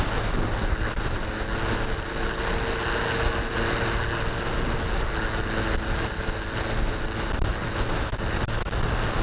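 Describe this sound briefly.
ParkZone T-28 RC airplane in flight, heard from a camera on its wing: steady wind rush and low rumble over the microphone.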